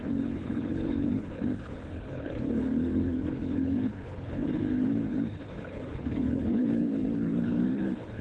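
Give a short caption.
A 2018 KTM 300XC's 300 cc two-stroke single.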